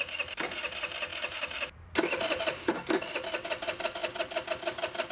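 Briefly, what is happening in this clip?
Small scooter engine running on propane, the gas metered by hand at the valve of a torch cylinder.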